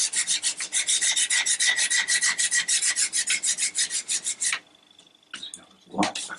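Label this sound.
scouring pad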